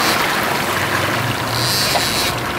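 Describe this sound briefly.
Twin 150 hp outboard motors running steadily at trolling speed, a low hum under the rush of water along the hull and wake.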